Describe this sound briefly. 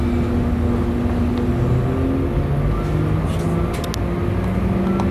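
Interior sound of a Class 197 diesel multiple unit.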